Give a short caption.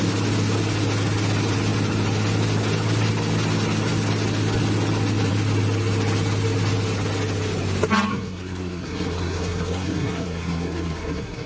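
Isuzu self-loader truck's diesel engine heard from inside the cab while driving, a steady low drone whose pitch shifts a few times.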